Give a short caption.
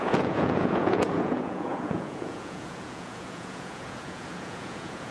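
Thunder from close lightning strikes.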